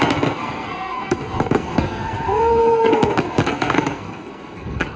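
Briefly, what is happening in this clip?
Fireworks going off in rapid bangs and crackles, a dense run of reports with people's voices over them.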